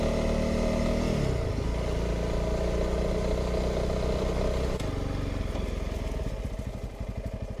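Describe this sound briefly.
Honda CRF300 Rally's single-cylinder four-stroke engine running steadily under way.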